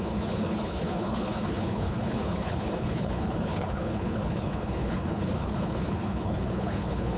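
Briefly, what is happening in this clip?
Diesel engine of a JCB 3DX backhoe loader running steadily at working speed while its backhoe arm digs into mud.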